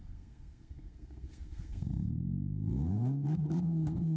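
Honda Civic four-cylinder engine through an aftermarket 'fart can' muffler, running low then revved up about halfway through, the exhaust note rising in pitch and held high near the end.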